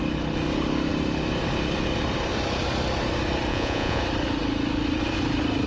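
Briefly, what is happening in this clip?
Dirt bike engine running continuously under way on a trail.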